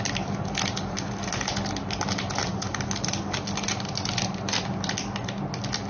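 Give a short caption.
Foil wrappers of Pokémon TCG booster packs crinkling and tearing as they are cut open and handled.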